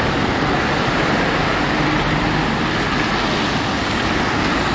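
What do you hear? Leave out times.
Steady rain mixed with traffic on wet streets, the hiss swelling several times as vehicles pass.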